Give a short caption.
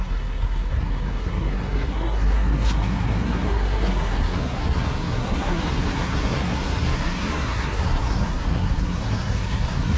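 Road traffic on a city street.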